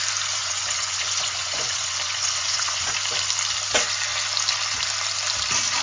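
Lamb shanks and chunks of lamb sizzling in hot oil in a stainless steel pot, over a low steady hum. A few short knocks sound as the pieces are set in and bump the pot, the sharpest a little past the middle.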